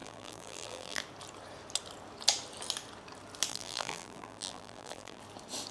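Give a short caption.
Two people chewing and biting with their mouths close to clip-on microphones while eating chicken curry and rice by hand.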